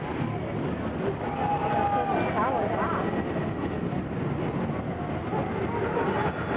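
Wicked Twister impulse roller coaster's train running on its steel track, a steady rumble that grows a little louder near the end as the train swings back down, under the chatter of the waiting crowd.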